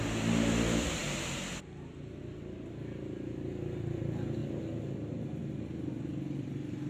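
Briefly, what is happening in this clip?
An engine running steadily with a low hum.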